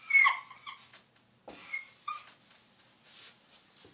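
Dry-erase marker squeaking on a whiteboard while a long downward arrow is drawn and a digit written. There is a strong squeak about half a second in, then several shorter squeaks around two seconds in.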